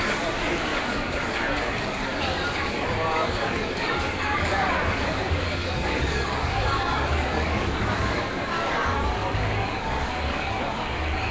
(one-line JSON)
{"title": "中正區黎明里, Taipei City - Shopping Street", "date": "2014-02-28 14:57:00", "description": "walking in the Underground shopping street, Through a variety of different shops\nPlease turn up the volume a little\nBinaural recordings, Sony PCM D100 + Soundman OKM II", "latitude": "25.05", "longitude": "121.51", "timezone": "Asia/Taipei"}